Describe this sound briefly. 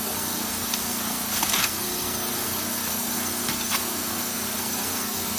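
Industrial machinery running with a steady hum.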